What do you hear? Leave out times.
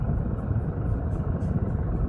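Steady low background noise, even and unbroken.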